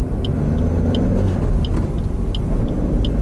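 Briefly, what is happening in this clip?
Turn-signal indicator ticking evenly inside the cabin of a 2023 Suzuki Swift 1.2 petrol hybrid over quiet engine and road noise.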